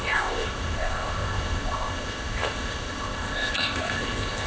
children shouting and playing at the main street in the early afternoon
project: :resonanzen - neanderland - soundmap nrw: social ambiences/ listen to the people - in & outdoor nearfield recordings, listen to the people
3 July 2008, 13:55